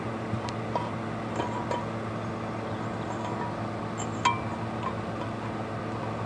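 A metal hub sleeve clinking against the boat propeller as it is fitted into the prop's bore: a few light metallic clinks with a brief ringing, the loudest about halfway through, over a steady low hum.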